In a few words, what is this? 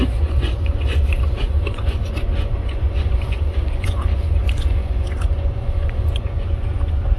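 chewing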